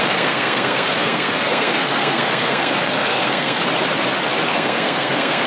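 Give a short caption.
Creek water rushing and splashing over rock ledges in a small cascade.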